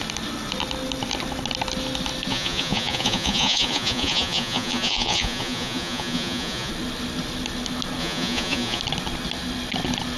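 Handling noise: irregular small clicks, taps and rustles, with louder clusters about three and a half and four and a half seconds in, as the break-barrel air rifle is handled.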